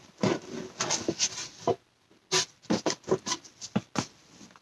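A snap-off utility knife working at the plastic shrink-wrap on a cardboard box: a knock at the start as the box is handled, scratchy rustling of the wrap, then a quick string of about eight sharp ticks as the blade scrapes and picks at the film.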